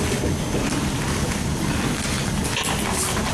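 Dry-erase marker writing on a whiteboard: short, faint taps and scratches as each stroke is written, with a sharper tap about two and a half seconds in.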